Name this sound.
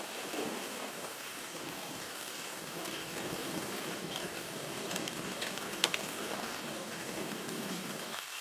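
thunderstorm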